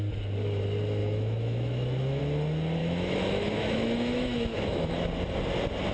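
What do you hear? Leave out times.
Exhaust of a Mazda MX-5 2.0 with its four-cylinder engine, heard at the tailpipe while driving.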